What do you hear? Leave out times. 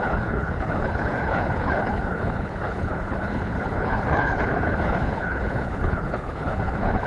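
Radio-controlled model plane's motor and propeller heard from on board in flight: a steady high whine that drifts slowly up and down in pitch, over loud rushing air noise.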